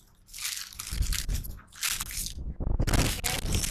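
Rustling and crunching from gardening materials being handled, in several bursts with a low rumble beneath.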